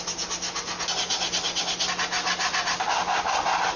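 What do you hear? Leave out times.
Soft pastel and pastel pencil rubbing and scratching across paper in quick back-and-forth strokes.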